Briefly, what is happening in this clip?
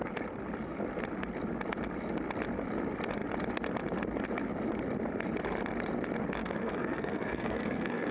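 Mountain bike rolling fast down a dirt singletrack: steady rush of wind on the bike-mounted microphone, with the bike rattling and clicking over the rough trail.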